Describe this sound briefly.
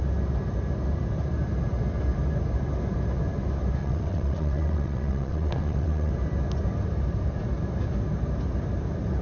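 Steady cabin noise inside an Embraer E175 airliner at low altitude on its descent: an even low rumble of engines and airflow with a few faint steady whining tones above it.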